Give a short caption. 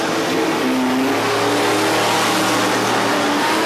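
Several dirt-track modified race cars running at speed on the oval at once, their engines overlapping and rising and falling in pitch as the cars accelerate and ease off.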